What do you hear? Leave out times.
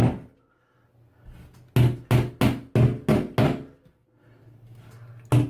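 Hammer tapping small nails into plastic drywall clip anchors for wire shelving.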